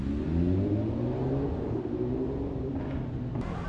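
A road vehicle's engine accelerating in street traffic: its pitch rises over the first second or so, then holds and slowly falls. Near the end the sound switches abruptly to a steady hum of traffic.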